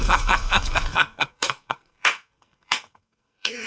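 A man laughing in quick bursts for about a second, then about six separate sharp smacks spaced irregularly.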